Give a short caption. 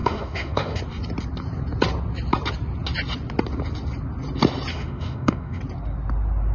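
Tennis rally at the net.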